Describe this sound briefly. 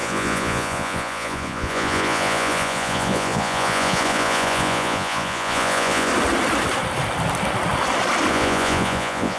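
Wind gusting on the microphone over the wash of sea water.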